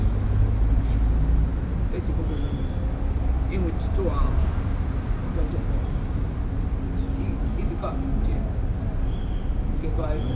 龍圖公園, Da’an Dist., Taipei City - Morning in the park
Morning in the park